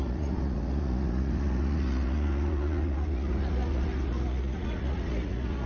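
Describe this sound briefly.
Engine of a ride-on land train running steadily as it tows its passenger carriages past.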